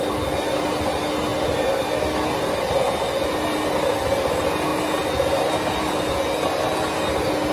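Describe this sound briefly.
Electric hand mixer running steadily, its beaters whirring through pound cake batter in a glass bowl.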